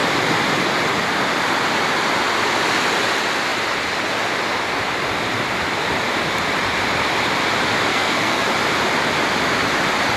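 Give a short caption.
Gulf of Mexico surf breaking on a beach: a steady rush of waves.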